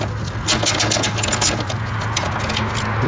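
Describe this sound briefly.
Light clicking of a small ratchet and 10 mm socket backing out a bolt.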